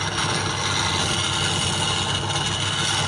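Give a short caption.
A wood lathe runs with a steady hum while a flat scraper cuts into a spinning block of palm wood, making a continuous harsh scraping.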